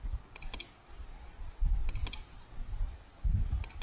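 Computer mouse clicks, a few in quick pairs, as the healing brush is applied in Photoshop. Two dull low thumps fall between them.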